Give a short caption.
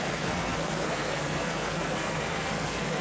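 Rain-swollen woodland stream rushing over rocks and small cascades: a steady rush of water.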